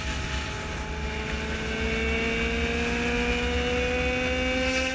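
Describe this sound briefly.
Yamaha XJ6 motorcycle's inline-four engine running at highway speed under heavy wind noise on the microphone. The engine note holds steady.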